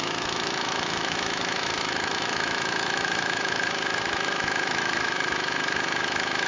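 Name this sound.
impact wrench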